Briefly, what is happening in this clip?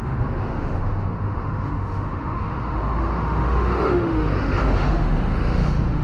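Street traffic: a steady rumble of cars and small motorcycles, including motorcycle-sidecar tricycles, running and passing close by. A couple of engines rise and fall in pitch as they go past.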